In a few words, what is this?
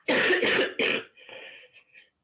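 cough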